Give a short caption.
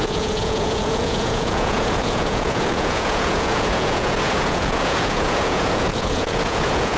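Racing quadcopter's brushless motors and propellers whining in flight, the pitch wavering up and down with the throttle.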